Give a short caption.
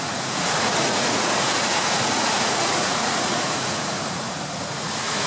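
Ocean surf.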